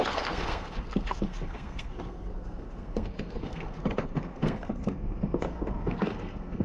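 Water sloshing and slapping against a fishing kayak's hull, with irregular small knocks and a steady low wind rumble on the microphone.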